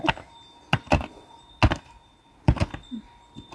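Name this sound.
knocks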